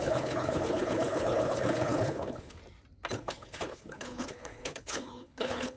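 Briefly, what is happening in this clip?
Electric sewing machine stitching a seam through layered fabric.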